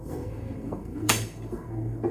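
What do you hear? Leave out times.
Hands handling the plastic rear cabinet of a Panasonic CRT television, giving a few sharp plastic clicks and knocks.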